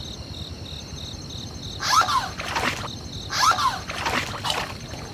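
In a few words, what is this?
fish splash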